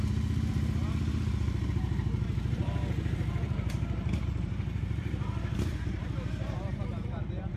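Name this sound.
motorcycle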